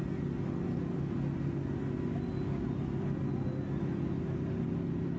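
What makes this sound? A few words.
car engine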